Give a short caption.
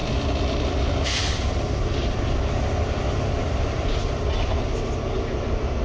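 Volvo B9TL double-decker bus under way, heard from the upper deck: a steady low drone from its diesel engine mixed with road noise.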